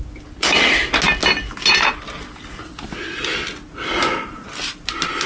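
Motorcycle drive chain being handled, its metal links clinking and rattling: a few sharp clinks in the first two seconds, then softer, scattered rattles.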